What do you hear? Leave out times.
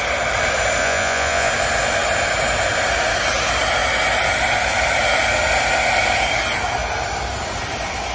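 Small travel hair dryer running steadily, blowing air over wet acrylic paint in a Dutch pour.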